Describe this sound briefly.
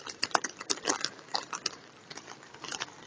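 Heavy rain: dense, irregular pattering and crackling of raindrops striking close by, over a steady hiss of rain falling on floodwater.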